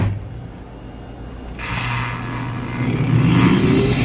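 Electric air fryer switched on to preheat. After a brief scrape at the start, its fan starts about one and a half seconds in with a steady rushing noise and a whine that rises in pitch as the motor spins up.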